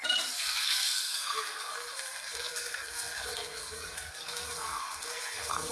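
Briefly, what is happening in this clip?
Chopped tomatoes hitting hot oil in an aluminium pot and sizzling steadily.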